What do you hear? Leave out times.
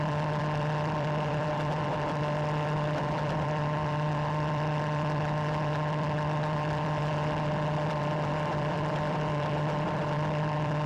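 Reed-valve pulse jet engine running continuously, a loud, steady drone held at one low pitch with strong overtones.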